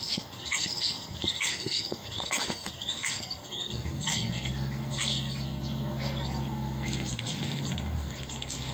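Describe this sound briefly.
Birds chirping and twittering.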